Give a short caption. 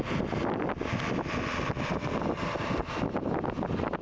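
Loud, steady jet noise from a C-17 Globemaster III's four turbofan engines as the transport rolls out on the runway after landing.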